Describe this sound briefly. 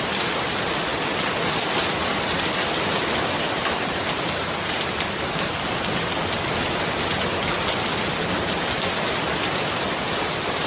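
Steady rain falling: an even, unbroken hiss of drops.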